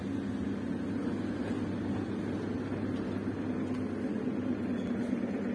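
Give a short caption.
ER9M electric multiple unit pulling away from the platform and gathering speed past the listener.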